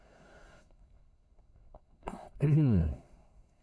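A man's breath out, then about two and a half seconds in a quick breath and a short wordless voiced sound that falls steeply in pitch: a thinking vocalisation during a word-finding pause.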